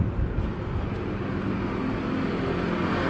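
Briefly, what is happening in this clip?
A motor vehicle passing by on the street.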